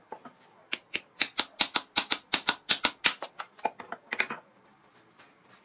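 A hammer taps the spine of a leaf-spring steel knife about twenty times in quick succession, some five strikes a second, driving the edge through a steel nail on a steel block. The sharp metallic clinks stop just before four and a half seconds in, once the nail is cut.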